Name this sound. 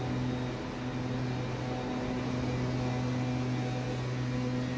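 engine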